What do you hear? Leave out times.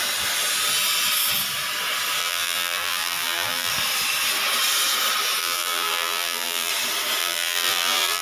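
Gas cutting torch giving a loud, steady hiss.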